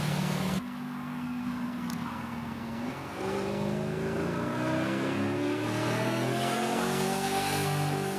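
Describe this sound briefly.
Straight-piped 6.2-litre LS3 V8 in a widebody BMW E46 328i accelerating hard on track, its pitch climbing with each gear and dropping at the shifts and as it passes.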